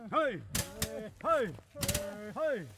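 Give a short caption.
Long bamboo sticks beating a heap of dried kholar bean plants on a tarpaulin to thresh out the beans.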